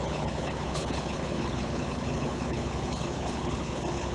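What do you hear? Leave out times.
An engine running steadily, a low, even hum with a few faint clicks scattered through it.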